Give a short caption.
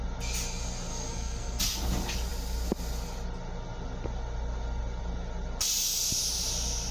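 Interior of an M7 electric railcar running, a steady low rumble. Bursts of air hissing come in over it.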